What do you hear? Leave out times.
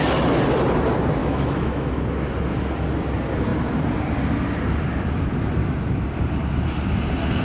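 Heavy diesel trucks, a UD Trucks lorry and a fuel tanker among them, driving past one after another: engine and tyre noise swelling and fading with each pass, with a deep engine drone as the first truck goes by.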